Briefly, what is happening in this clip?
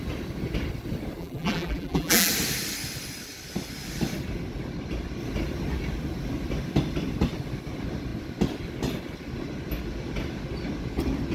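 Passenger coaches of a departing long-distance train rolling slowly past along the platform: a steady low rumble, with wheels clicking over the rail joints.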